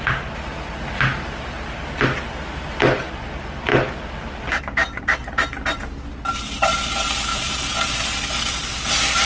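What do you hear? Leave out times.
A chef's knife chopping cucumber and shiitake mushrooms on a plastic cutting board.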